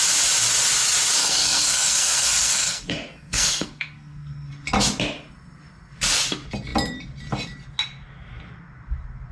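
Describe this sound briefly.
Compressed air hissing from a handheld pneumatic tool worked against a small aluminium part.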